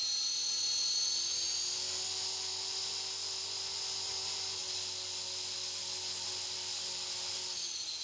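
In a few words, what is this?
RC helicopter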